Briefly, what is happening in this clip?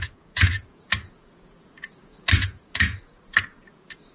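Hand tools and wooden box parts being handled on a wooden workbench: scattered knocks and clicks.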